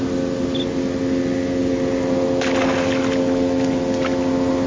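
Steady motor hum, with a brief splash about two and a half seconds in: a redfish swiping at a surface-buzzed soft plastic lure and missing it.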